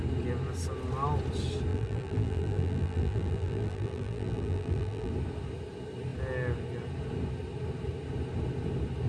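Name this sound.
engine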